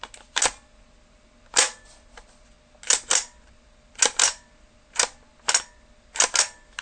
Assault Rifle AR-15 Airsoft Handling
Handling and reloading a Lancer Tactical LT-15 airsoft gun. The profile is generic enough to be used in a variety of samples. Recorded using a Tascam DR-05x.
Battle, Gun, Magazine, AR15, Combat, Pistol, Rifle, Reload, Weapon, Firearm